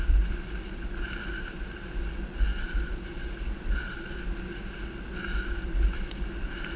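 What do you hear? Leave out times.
Wind buffeting the microphone and a low rumble from a bicycle rolling fast along a dirt forest trail.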